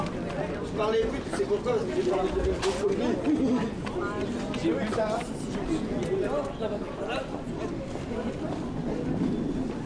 L'Aigle, France - Marché de l'Aigle
Ambiance du marché de l'Aigle avec cloches de l'église. Enregistré avec un Zoom H6 et une paire de Neumann KM140
11 February 2014, 10:59